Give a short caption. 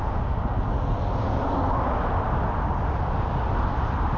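Steady rumble of a vehicle driving along a road, without change in pitch or level.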